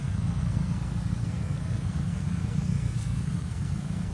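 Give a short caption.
A low, steady engine hum with no change in pitch.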